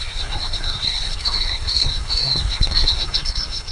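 Birds chirping in quick, repeated high notes over a loud, unsteady low rumble.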